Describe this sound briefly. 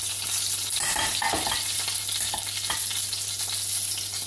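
Cherry tomatoes sizzling in olive oil in a frying pan, a steady hiss. A metal spoon knocks and scrapes now and then as rice is scooped out of a saucepan.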